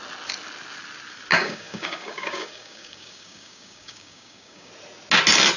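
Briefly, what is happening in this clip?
Dishes and metal utensils clinking and clattering in scattered bursts, with stirring.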